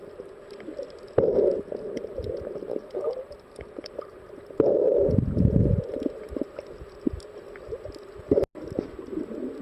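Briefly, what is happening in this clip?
Underwater sound picked up by a snorkeler's camera.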